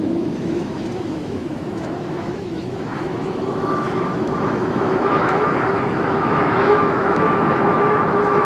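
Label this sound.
hydroplane engine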